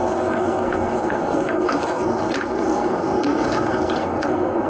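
Krupuk crackers deep-frying in hot oil, a faint steady sizzle with a few scattered sharp ticks.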